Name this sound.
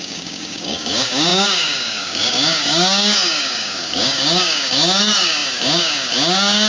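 chainsaw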